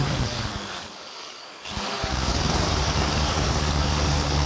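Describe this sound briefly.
Angle grinder with a sanding disc running steadily against a wooden grip block.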